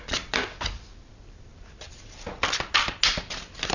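A deck of tarot cards being shuffled by hand: two runs of quick, papery card taps, the first in the opening second and a louder one about three seconds in.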